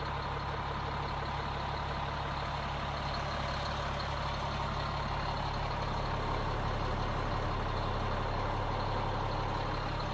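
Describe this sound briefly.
Sterling LT8500 plow truck's diesel engine running steadily at idle.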